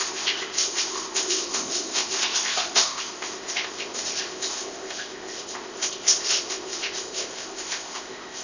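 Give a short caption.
Loose VHS magnetic tape rustling and crackling as it is handled and trodden on.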